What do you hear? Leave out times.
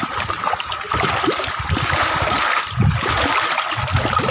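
Choppy lake water lapping and splashing irregularly against a wooden outrigger canoe.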